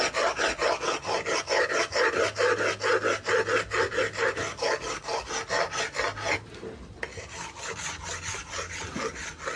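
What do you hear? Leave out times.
Steel axe bit being honed by hand on a wet flat sharpening stone: quick, even back-and-forth scraping strokes with a brief pause.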